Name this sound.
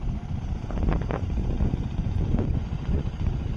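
wind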